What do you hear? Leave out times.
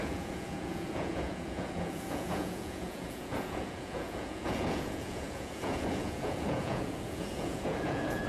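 Nose Electric Railway train running, heard from inside the car: steady rolling noise with irregular wheel clicks over the rail joints.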